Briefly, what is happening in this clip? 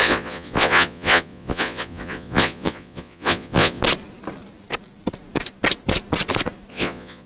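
Small wooden blocks rubbed and handled by hand: faint, irregular short scratchy strokes.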